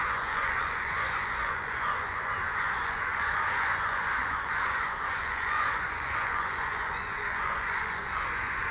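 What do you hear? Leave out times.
A large flock of crows cawing continuously, many calls overlapping into a dense, steady din.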